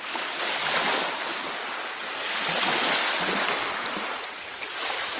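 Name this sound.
sea waves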